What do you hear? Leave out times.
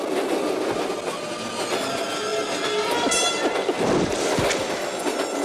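Passenger train running, heard from inside the carriage: a continuous rumble of wheels on the rails.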